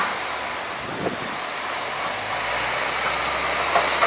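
Snowplow truck approaching with its V-plow blade down in the snow: a steady rushing noise of engine, tyres and blade that grows slowly louder as it nears.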